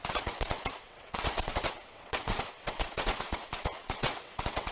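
A line of shooters firing pistols at the same time: many overlapping gunshots, several a second in an irregular stream, with two brief lulls.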